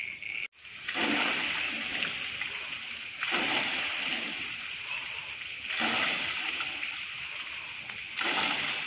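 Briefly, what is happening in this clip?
Heavy monsoon rain falling steadily, with rainwater splashing off a roof edge.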